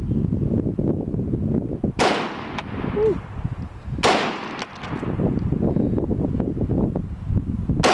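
CETME battle rifle in .308 (7.62x51mm) fired three times: two shots about two seconds apart, then a longer pause before the third. Each shot is a sharp crack with a short echo trailing off. A steady low rumble runs underneath between the shots.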